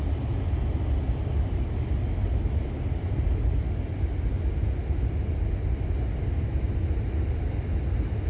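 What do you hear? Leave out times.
Wind buffeting the microphone over a steady rush of water pouring over a river weir.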